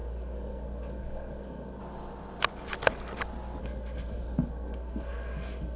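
Two house cats scuffling on a hard floor: a quick run of sharp knocks about two seconds in, then a few duller thumps, over a steady low hum.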